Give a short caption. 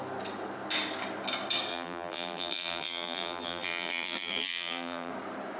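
A pointed metal tool scraping, picking and clicking against the rusted tin parts of an old oil lamp, prying at corroded metal.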